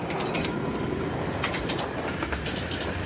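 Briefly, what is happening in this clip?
A 15-inch gauge Romney, Hythe and Dymchurch Railway train running steadily, heard from a moving carriage. There is a continuous rumble of the carriage wheels on the track, with irregular clicks as they pass over rail joints.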